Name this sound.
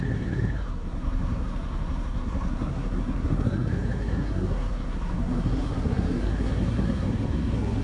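motorcycle engine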